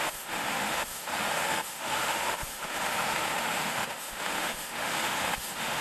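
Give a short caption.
Belt-driven table saw running steadily.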